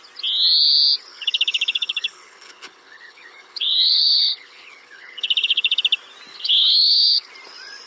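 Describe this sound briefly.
Birds calling.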